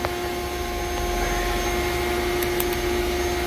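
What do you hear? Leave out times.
Shop vac running steadily with a constant hum, blowing air into the car's exhaust to pressurise it for a leak test.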